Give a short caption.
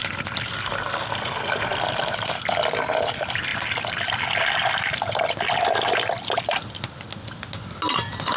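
Metal cookware being handled.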